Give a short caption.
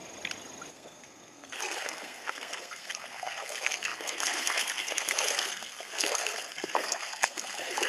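River water splashing and sloshing irregularly around swimming golden retrievers, over a steady flow of stream water.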